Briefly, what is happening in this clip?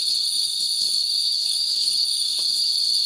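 Many Japanese furin wind bells tinkling lightly and irregularly in the breeze, over a steady, dense chorus of summer cicadas that is the loudest sound throughout.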